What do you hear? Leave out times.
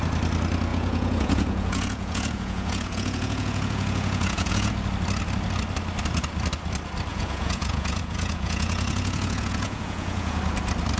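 Wisconsin VP4 air-cooled flathead V4 engine running unevenly, its speed shifting a couple of times.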